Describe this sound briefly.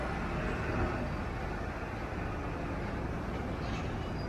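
Steady traffic noise from slow-moving heavy vehicles: a continuous low rumble of engines and tyres, with a container truck rolling close alongside.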